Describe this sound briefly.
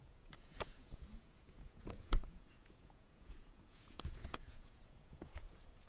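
Irregular light clicks and rubbing from something handling or brushing against the recording device.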